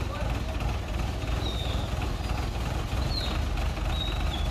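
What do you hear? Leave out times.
Diesel engine of an Escorts Hydra 14 mobile crane running steadily as it holds and lifts a car on its hook.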